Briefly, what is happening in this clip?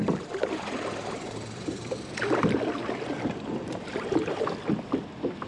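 Kayak paddle strokes: the blade dipping and pulling through the water with splashes and drips, irregular.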